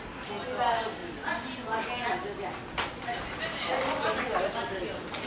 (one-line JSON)
{"title": "Fuxing St., Yonghe Dist., New Taipei City - Walking in the alley", "date": "2011-12-19 17:23:00", "description": "Walking in the alley, a small alley, Traffic Sound, Traditional Market\nZoom H4n + Rode NT4", "latitude": "25.01", "longitude": "121.52", "altitude": "15", "timezone": "Asia/Taipei"}